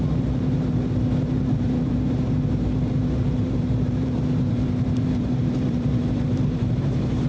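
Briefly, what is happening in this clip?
Steady cabin drone inside an Embraer E190 airliner on approach: its General Electric CF34 turbofan engines and airflow, with a steady low hum tone and a fainter higher one over a deep rumble.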